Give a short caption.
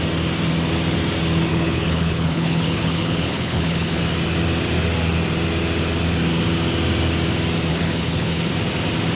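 Small propeller plane's engine and propeller droning steadily in flight, heard inside the cabin.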